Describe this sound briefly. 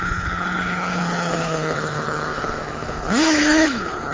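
RC monster truck's motor revving up and down in many short throttle bursts.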